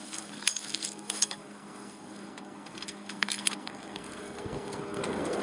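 A handful of sharp clinks of stone being knocked against stone, with a short ringing after each, in the first four seconds. In the last second or two an engine sound builds up and grows louder.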